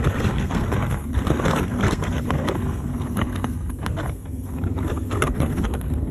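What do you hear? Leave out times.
Speedboat engine running steadily under way, with wind buffeting the microphone.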